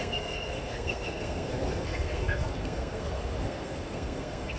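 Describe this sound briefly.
Outdoor ambience.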